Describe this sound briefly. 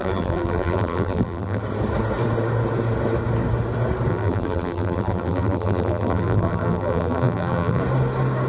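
Jet ski engine running steadily, driving the water jet that powers a flyboard through its hose.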